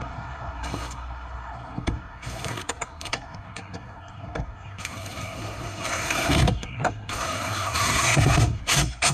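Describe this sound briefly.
Cordless drill driving screws into a recessed outlet box mounted in a house wall.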